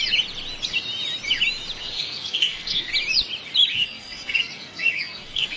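Many birds chirping at once, a dense run of short overlapping calls over a steady background hiss.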